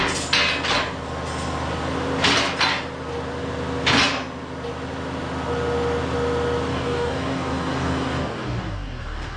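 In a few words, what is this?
track loader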